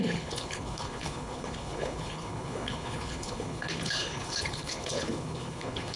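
Two people eating soup: spoons clinking against the bowls, slurping and chewing, in short scattered sounds with a small cluster about three and a half seconds in.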